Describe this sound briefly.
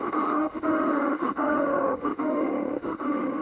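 Male koala bellowing.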